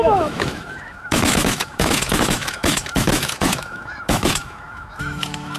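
Snow geese calling as they come in, then a rapid, overlapping volley of about ten shotgun shots from several hunters over roughly three seconds. Faint goose calls carry on afterwards.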